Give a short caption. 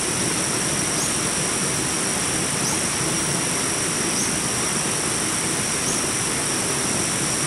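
Steady high-pitched insect chorus.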